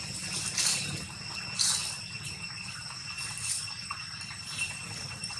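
Steady high-pitched drone of insects, with a few short rustling hisses about a second apart.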